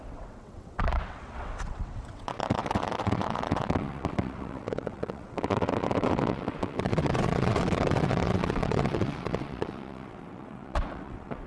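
Aerial fireworks shells bursting. A single loud boom comes about half a second in, then a dense barrage of many rapid bursts with crackling and rolling rumble builds and fades over several seconds, and another sharp boom comes near the end.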